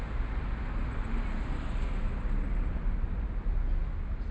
East Beijing Road, Shanghai - The night streets sound
Walking on the road, Binaural recording, Zoom H6+ Soundman OKM II
Shanghai, China, 30 November